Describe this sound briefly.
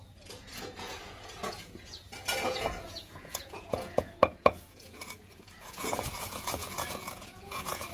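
Dried red chillies being crushed with a wooden pestle in a stone mortar.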